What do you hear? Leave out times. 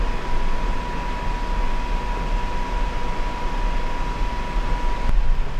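A steady low hum.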